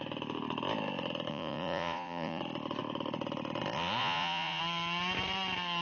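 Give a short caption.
Chainsaw engine running.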